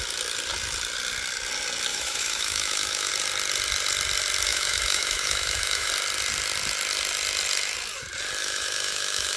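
Electric fillet knife running steadily as it cuts through a pike fillet, a continuous motor buzz whose pitch dips briefly about seven and a half seconds in.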